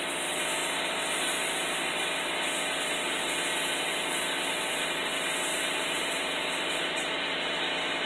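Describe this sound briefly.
Air compressor running steadily with a loud motor drone and airy hiss.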